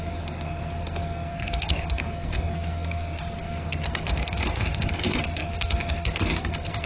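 Typing on a computer keyboard: scattered key clicks at first, then a quick run of keystrokes over the last few seconds. A steady electrical hum runs underneath.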